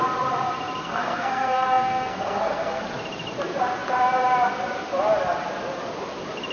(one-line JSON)
{"title": "Huancayo. Misa en la distancia.", "date": "2011-08-23 20:32:00", "description": "Soundscape bye acm", "latitude": "-12.02", "longitude": "-75.18", "altitude": "3409", "timezone": "America/Lima"}